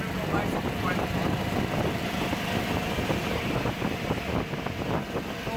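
Wind rushing over the microphone with the steady rumble of the vehicle being ridden along the street.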